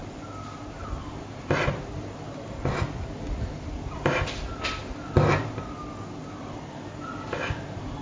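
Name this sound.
embroidery needle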